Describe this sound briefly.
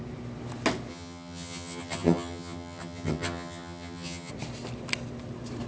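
A husky puppy shifting about on a lap, making a handful of soft clicks and rustles over a steady low hum.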